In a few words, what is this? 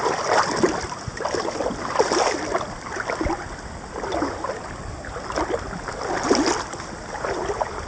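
wading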